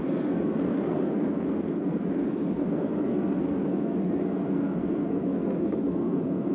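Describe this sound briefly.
Steady mechanical drone of the Sargent missile launching station's hydraulic system as it raises the launcher boom, with no change in level or pitch.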